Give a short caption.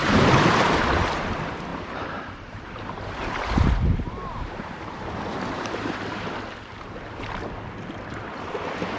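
Small waves breaking and washing up onto a sandy beach at the water's edge.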